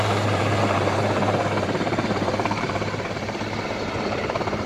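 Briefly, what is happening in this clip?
An Airbus H225 Super Puma helicopter hovering and manoeuvring low: its rotors and turbines give a steady low drone.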